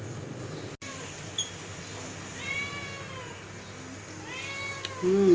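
A cat meowing: two short, high meows that rise and fall, about two and a half and four and a half seconds in, then a louder, lower one near the end.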